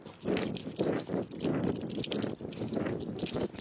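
Footsteps of a person hurrying over a grassy field, in a steady rhythm of about two steps a second.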